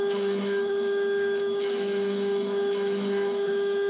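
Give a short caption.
Mill drill running steadily, its spindle driving a twist drill into a cast-iron casting: a steady motor and gear whine over the sound of the cut.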